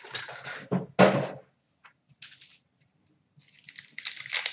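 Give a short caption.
A cardboard box of hockey trading card packs being torn open and the packs' wrappers ripped: irregular tearing and crinkling in short spells.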